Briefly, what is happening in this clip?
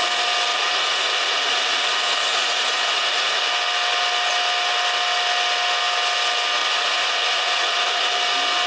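Vertical milling machine running as an end mill faces down a cast boss on a machine base, a steady machine whine with cutting noise.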